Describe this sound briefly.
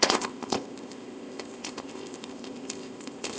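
Hands handling and trimming curling ribbon on a paper-wrapped book: scattered soft clicks and rustles, with a few sharper snaps. A steady low hum runs underneath.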